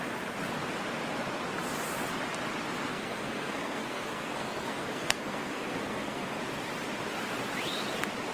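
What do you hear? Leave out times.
Steady rushing of a forest stream, even and unbroken.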